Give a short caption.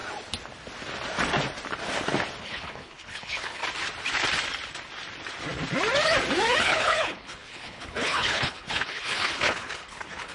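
Gear and clothing being handled in a tent.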